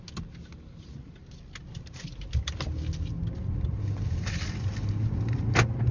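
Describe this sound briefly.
Car engine and road noise heard from inside the cabin, with scattered small clicks and rattles.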